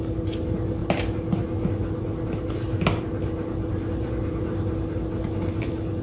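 A metal spoon working wet coffee grounds in a Toddy cold brew system's plastic brewing container, making scattered faint clicks and scrapes, two a little clearer about one and three seconds in. A steady faint hum runs underneath.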